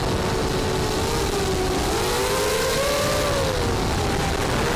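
FPV quadcopter's electric motors and propellers whining, several close pitches rising and falling together with the throttle, over a loud rush of wind on the drone's onboard microphone.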